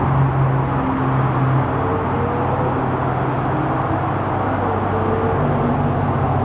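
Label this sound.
motor hum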